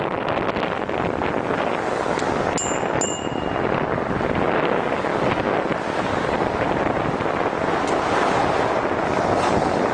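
Wind buffeting the microphone of a camera riding on a moving bicycle, a steady loud rushing noise mixed with passing traffic. About three seconds in, two short high-pitched chirps.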